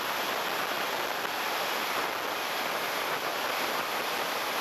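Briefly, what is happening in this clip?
Steady rush of airflow and turbine noise from a JetCat-turbine RC A-4 Skyhawk jet in flight, heard through its onboard camera.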